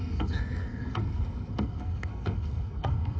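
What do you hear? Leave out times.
Footsteps climbing wooden stairs and stepping onto wooden deck boards.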